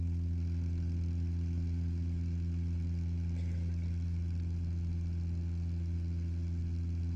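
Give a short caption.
Turboprop airliner's propellers and engines heard from inside the cabin.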